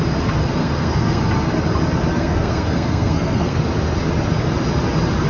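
ZXJ-919-A fiber stuffing machine running: a steady, even blower and motor noise, heaviest in the low range, as fiber is blown through its spiral hoses.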